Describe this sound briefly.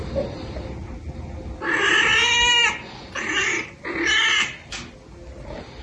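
Domestic cat giving a series of about five drawn-out calls with a wavering pitch.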